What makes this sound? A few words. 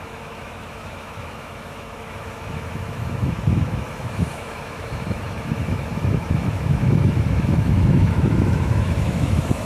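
tractor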